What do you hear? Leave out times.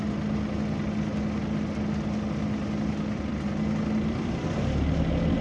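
Scania bus engine and cooling fan heard from inside the passenger saloon.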